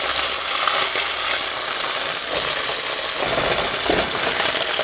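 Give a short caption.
Three rashers of bacon sizzling steadily in a frying pan.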